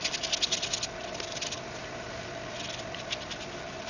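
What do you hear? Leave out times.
Small paintbrush dabbing and stroking paint onto a paper journal page.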